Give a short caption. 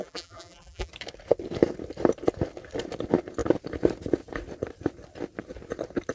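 Close-miked biting and chewing of dry Turkestan clay coated in wet clay paste: dense, irregular crunching clicks with a couple of short pauses.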